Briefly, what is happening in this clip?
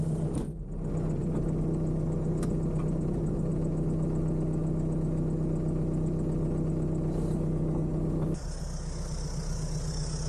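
Toyota Land Cruiser off-road race car's engine idling steadily, heard inside the cabin.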